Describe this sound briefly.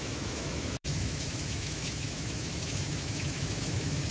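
Heavy rain pouring steadily in a thunderstorm.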